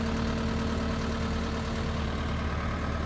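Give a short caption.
Cat CS11 GC soil compactor's diesel engine idling steadily.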